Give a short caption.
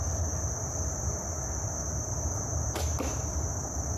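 Compound bow shots in a quiet yard.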